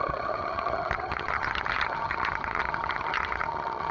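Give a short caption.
1/10-scale RC monster truck driving on a dirt track, heard from its onboard camera: the motor and gears whine, rising and falling in pitch with speed, while gravel crackles and clicks under the tyres.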